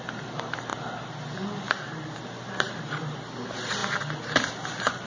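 Kitchen knife cutting through a soft corn bombocado in a metal baking pan, the blade clicking and scraping against the pan several times.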